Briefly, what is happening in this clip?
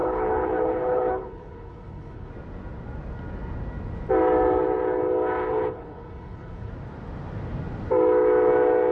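Locomotive multi-note air horn sounding the grade-crossing signal, long, long, short, long.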